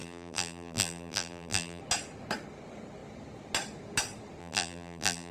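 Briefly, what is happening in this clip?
Ball-peen hammer tapping the cast end cover of a 2 HP three-phase electric motor to seat it onto the frame during reassembly.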